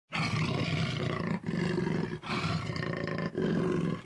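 Big cat roaring, a series of deep, rough roars starting just after the beginning, each about a second long with short gaps between them.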